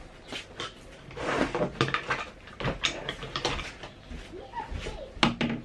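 Broom brushing across a fabric sofa cushion in a series of quick sweeping strokes, with knocks and clatter as things on the sofa are handled; a sharp knock near the end.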